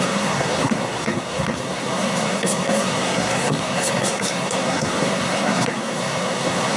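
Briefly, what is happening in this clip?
Kitchen knife slicing a red onion on a wooden cutting board: runs of quick, crisp chops, the blade knocking the board with each cut, with short pauses between runs. A steady low hum lies under it.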